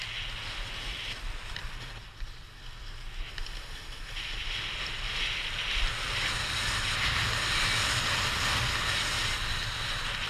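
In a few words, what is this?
snowboard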